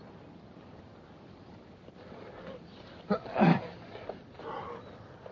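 A man groaning as he is hauled up off the ground, one loud groan about three and a half seconds in with a few fainter sounds after it, over the low hiss of an old film soundtrack.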